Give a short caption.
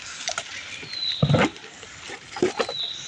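Mesh fish trap rustling and small live fish pattering and flapping as the catch is shaken out into a plastic bucket.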